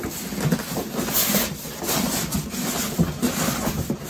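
Cardboard sleeve scraping and rustling against a foam packing box as it is worked off by hand, with irregular scuffs and taps of handling.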